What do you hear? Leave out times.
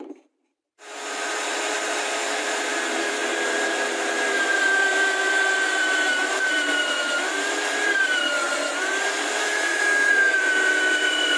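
Electric drill in a wooden drill stand running and boring into a small wooden block, its motor whine bending up and down in pitch as the bit loads and unloads in the wood.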